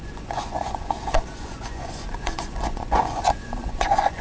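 Handling noise from a small camera being carried: rubbing and rustling over a steady hiss, with a few sharp clicks, the loudest about a second in.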